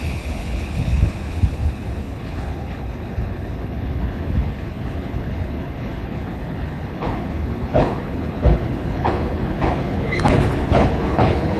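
Electric train moving through a station: a steady low rumble with a faint high whine at first, then wheel clicks over the rail joints from about seven seconds in, coming faster and louder toward the end.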